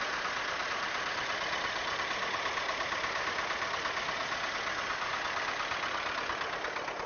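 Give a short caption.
MTZ-80 tractor's four-cylinder diesel engine running steadily with an even, fast diesel clatter, on its freshly rebuilt injection pump.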